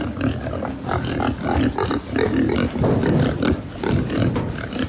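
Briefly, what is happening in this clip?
A pen of young pigs grunting and calling, many short calls overlapping without a break, with a few louder, sharper cries among them.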